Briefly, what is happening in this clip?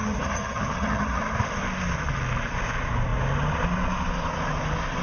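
BMW 318ti Compact with a welded differential drifting through a cone course.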